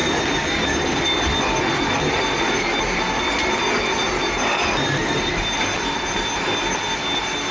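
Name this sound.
vacuum cleaner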